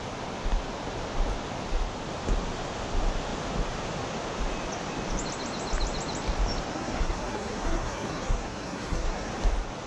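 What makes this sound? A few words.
footsteps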